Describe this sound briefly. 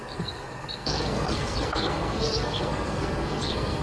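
Small birds chirping over a low steady background rumble.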